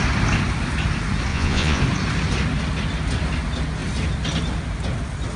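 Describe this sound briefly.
Wind buffeting a camera microphone.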